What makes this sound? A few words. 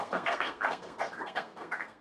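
applause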